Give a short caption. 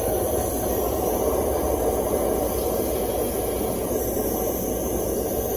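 Jeweller's soldering torch flame giving a steady rush of noise as the solder is melted.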